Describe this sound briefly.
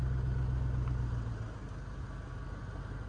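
Off-road SUV driving slowly along a dirt track: a low engine rumble with tyre and wind noise on an exterior-mounted microphone.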